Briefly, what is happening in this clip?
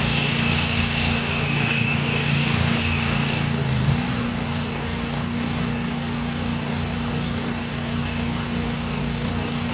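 Gas-engine pressure washer running steadily, with the hiss of the high-pressure spray from the wand on house siding.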